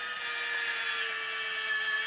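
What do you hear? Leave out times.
Small DC gear motor driving the jack-screw actuator of a converted Robart 630 retract, whining steadily as it swings the landing gear down.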